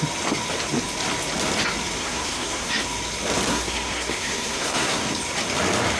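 Soft rustles and scattered light clicks of a hanging ball of woven vines as a tayra grabs and spins it, over a steady background hiss.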